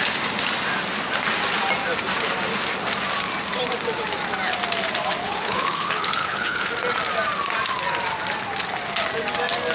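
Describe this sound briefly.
A fully involved wood-frame house fire crackling, with many sharp pops throughout.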